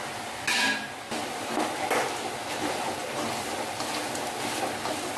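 A spatula stirring and knocking against a pan of chopped onions frying in hot oil. There is one loud clatter about half a second in, then a few sharper knocks against the pan.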